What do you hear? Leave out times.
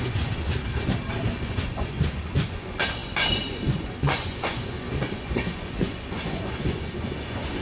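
Indian Railways passenger coach rolling out of a station and gathering speed: a steady rumble with the wheels clicking over rail joints.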